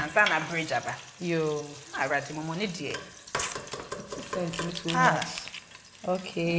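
Wooden spatula stirring and scraping thick banku dough in a pot. The strokes come in repeated pitched, squeaky rubs of about a second each.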